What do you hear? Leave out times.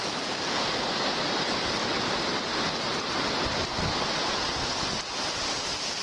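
Small lake waves washing and breaking in the shallows, a steady rushing wash, with wind rumbling on the microphone.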